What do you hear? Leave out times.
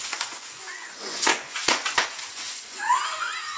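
Bubble wrap crinkling and several sharp knocks of handling.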